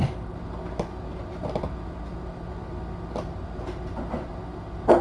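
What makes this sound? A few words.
kitten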